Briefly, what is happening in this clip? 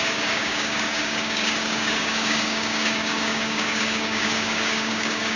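Fully automatic horizontal hydraulic baling press running.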